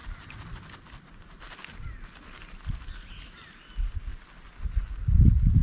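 Insects calling steadily in a high, even band. About five seconds in, a loud, uneven low rumble starts and drowns the rest.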